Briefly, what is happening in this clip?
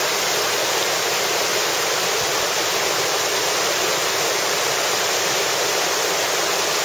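Rushing whitewater of a river rapid: a loud, steady rush of water.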